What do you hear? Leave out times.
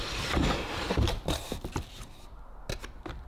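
Cardboard box flaps and plastic wrap being handled.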